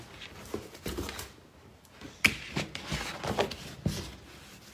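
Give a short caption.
Paper and boards being handled and moved: scattered rustles with light knocks and clicks.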